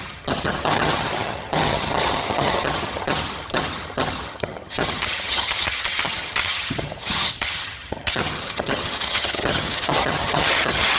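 Brothers Fireworks 'Wild West' multi-shot firework cake firing: sharp bangs of shots launching and bursting in quick, irregular succession. Crackling fills in between them around the middle and through the last few seconds.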